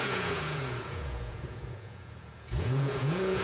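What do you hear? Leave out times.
Stock exhaust of a BMW X3 M40i's B58 turbocharged 3.0-litre inline-six, with the factory downpipe and particulate filter, as the stationary car is given a series of short throttle blips. Each rev climbs and falls back quickly, several in quick succession.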